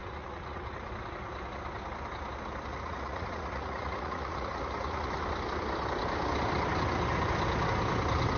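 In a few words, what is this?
truck engine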